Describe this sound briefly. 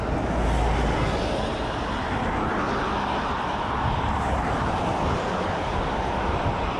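Wind blowing hard across the microphone, a steady rushing and low rumble, with the noise of busy road traffic underneath.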